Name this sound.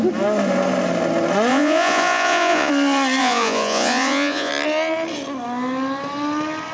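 motorcycle engine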